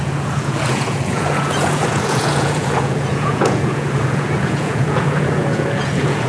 Harbor ambiance
OKM II binaural capsules
ZoomH5
Senheiser MKE600